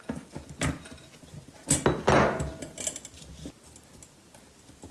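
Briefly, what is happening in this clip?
Scattered knocks and clatters.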